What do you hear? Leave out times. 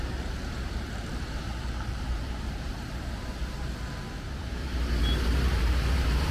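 Motor vehicles passing close by on a rain-wet street: engine rumble with tyre hiss.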